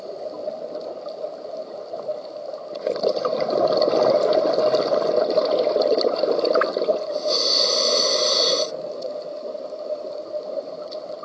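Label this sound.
scuba regulator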